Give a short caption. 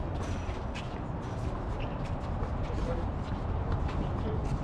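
Steady low rumble of wind on the microphone, with scattered light taps and scuffs from shoes and the ball on an outdoor handball court.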